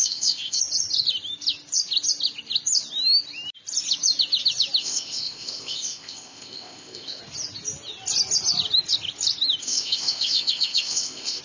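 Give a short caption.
Yellow-fronted canary (Mozambique canary) singing.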